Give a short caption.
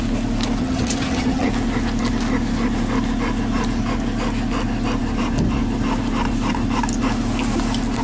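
Newborn bullmastiff puppies nursing at their mother: quick, fairly regular small suckling clicks and squeaks, over a steady low hum.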